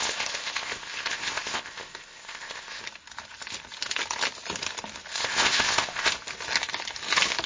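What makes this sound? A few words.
plastic mailer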